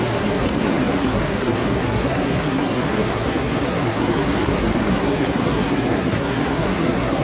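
Steady rushing background noise that stays even throughout, with one brief faint high chirp about half a second in.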